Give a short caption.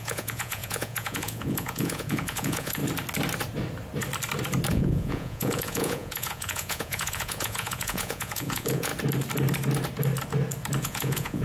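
Fast typing on an Aula Wings of Liberty mechanical keyboard with clicky Gateron Blue switches: a dense, irregular run of key clicks, not very loud.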